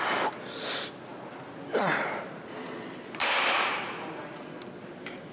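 A man breathing hard in forceful exhales during cable triceps exercises, with a short groan that falls in pitch. The loudest sound is a sudden sharp burst about midway that trails off over about a second.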